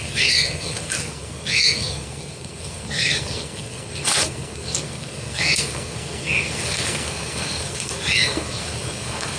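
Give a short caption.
Close-miked mouth sounds of someone eating chicken feet.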